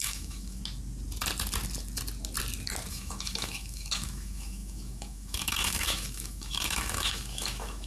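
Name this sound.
soap cutting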